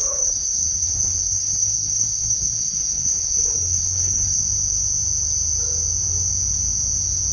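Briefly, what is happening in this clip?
Night insects, crickets, trilling in one steady, unbroken high-pitched chorus, with a low rumble underneath.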